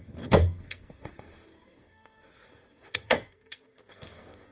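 Hand staple gun firing staples through carpet into a plywood floor: several sharp snaps, the loudest about half a second in and about three seconds in, with lighter clicks between and another near the end.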